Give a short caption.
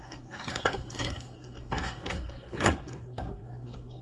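Black bear breaking and clawing at the bottom of a shed door to force its way out.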